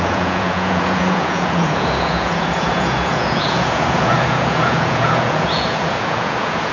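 Outdoor background: a steady low hum and hiss, with a few short, high bird chirps between about two and six seconds in.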